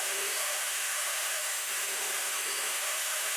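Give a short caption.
Table saw running and cutting through a pine workpiece held upright in a tenoning jig, a steady loud whine with the motor's tone dipping slightly under load.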